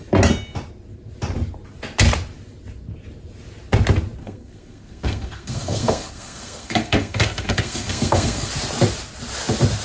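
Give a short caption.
Kitchen knife chopping mushrooms and peppers on a wooden cutting board, sharp separate knocks.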